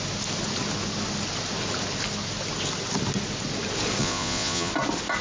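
Hand-picking blueberries into a metal bucket: faint scattered ticks and light rustling, then two sharper knocks close together about four and a half seconds in, over a faint low hum.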